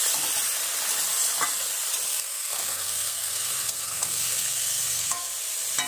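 Small khoira fish and vegetable pieces sizzling steadily in hot oil in a metal kadai, stirred with a spatula that scrapes and taps against the pan a few times.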